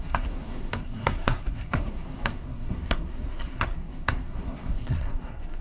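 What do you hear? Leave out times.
Chalk writing on a blackboard: a string of sharp, irregular taps and short scrapes as letters are stroked onto the board.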